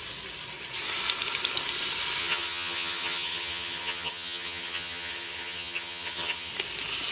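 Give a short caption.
Seasoned chicken thighs searing in hot butter in an Instant Pot's stainless steel inner pot on the sauté setting.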